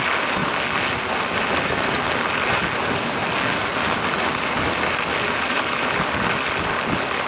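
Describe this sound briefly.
Bicycle tyres rolling over a snow-covered road, giving a steady hiss.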